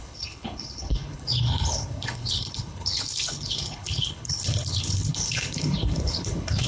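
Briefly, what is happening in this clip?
Water from a garden hose splashing and dripping on a wet sheep and a concrete floor.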